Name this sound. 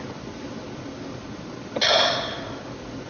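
breath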